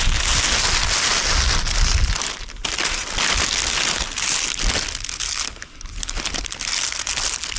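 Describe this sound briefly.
Crinkling and rustling of packaging handled by gloved hands: nylon glider bags and clear plastic packets being pulled, opened and turned over, in an irregular run of crackles.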